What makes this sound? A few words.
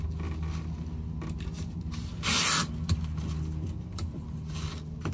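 masking tape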